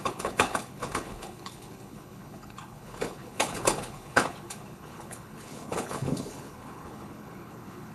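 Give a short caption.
Two wood pigeons fighting, striking each other with their wings: bouts of rapid sharp wing slaps and flapping, with a few single slaps between the bouts.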